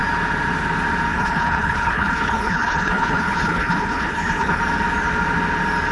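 An all-geared Falconi radial drilling machine running unloaded: a steady mechanical hum with a steady whine of several tones over it.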